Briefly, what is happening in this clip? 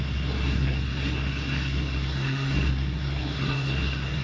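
Small outboard motor on a kayak running at a steady speed, a constant low engine drone with a faint high whine over it.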